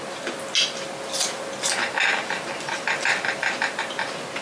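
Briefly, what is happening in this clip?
Close-miked chewing of crisp green mango: a few separate crunches.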